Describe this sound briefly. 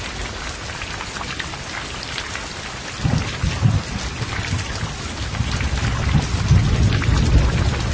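Thunderstorm.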